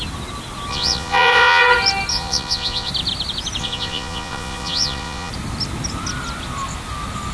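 A distant Pacific National NR-class locomotive horn sounds one short blast about one and a half seconds in, the loudest sound, over a steady low rumble. A bird trills repeatedly in quick high chirps.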